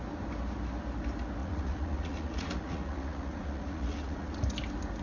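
Raw chicken breast pieces being picked up and pressed down onto the plastic mesh of a dehydrator tray: soft, wet handling sounds with scattered small clicks over a steady low hum.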